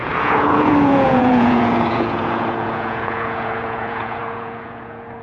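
A car passing at very high speed: a rush of engine and wind noise that swells quickly, drops in pitch as it goes by about half a second in, then fades away.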